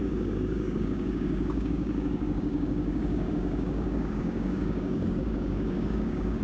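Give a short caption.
BMW S1000RR inline-four engine running steadily at low revs, close to the microphone, with no revving up or down.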